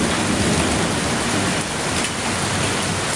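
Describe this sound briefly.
Hail and rain falling steadily and heavily in a hailstorm, an even dense noise.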